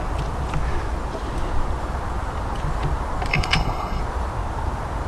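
Sharp mechanical clicks from an FX Impact M3 PCP air rifle being handled between shots, as the action is cycled to chamber the next pellet. There are a few clicks at the start and a sharper double click just before three and a half seconds in, over faint outdoor background hiss.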